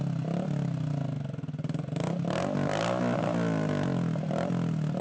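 Motorcycle engine running through an aftermarket SC Project slip-on exhaust with no baffle. It idles steadily, then is revved up and down in repeated blips from about two seconds in.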